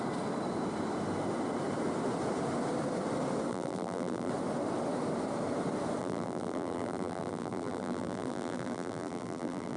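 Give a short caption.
A Tama Toshi Monorail straddle-beam train running on its concrete guideway, giving a steady running noise.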